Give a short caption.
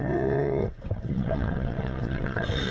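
Muffled underwater noise picked up by a diver's camera as he swims with a speargun.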